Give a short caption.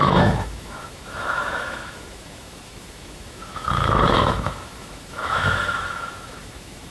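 A man snoring.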